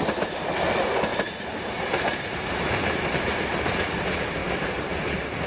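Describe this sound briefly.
Romanian class 65 diesel-electric locomotive sounding its multi-tone horn chord as the train passes.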